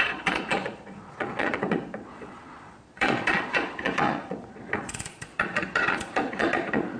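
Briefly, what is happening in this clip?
A ring spanner tightening the nut of a rear anti-roll bar drop link while an Allen key holds the stud: several bouts of rapid metallic clicking and clinking, with short pauses between them.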